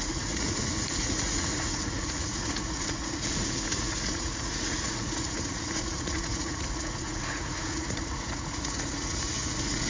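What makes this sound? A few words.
cooking pot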